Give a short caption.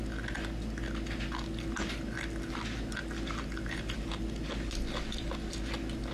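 A person chewing and biting into spicy triangle-bone cartilage close to the microphone, with many small, sharp crunchy clicks. A steady low hum runs underneath.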